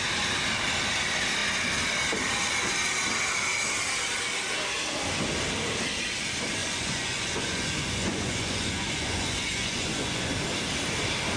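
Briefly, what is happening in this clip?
Steam-hauled train of coaches behind Jubilee class 4-6-0 45596 Bahamas moving slowly through the station, wheels clicking over the rail joints, with steam hissing from the locomotive. The noise is steady and loud throughout.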